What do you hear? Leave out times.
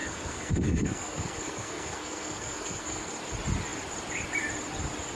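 Steady high-pitched chirring of insects, with a few short faint bird-like chirps. Low buffets of wind on the microphone come through.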